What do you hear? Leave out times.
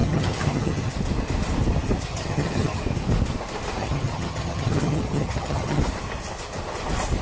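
Indian Railways passenger coaches rolling past at speed close by, with a continuous rumble and the wheels clattering on the rails.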